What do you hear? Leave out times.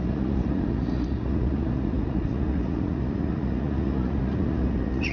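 Steady cabin noise inside an Airbus A320 descending on approach: the constant roar of the jet engines and airflow.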